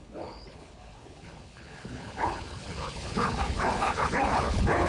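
Dogs giving a string of short barks and whines, starting about halfway in and getting louder near the end.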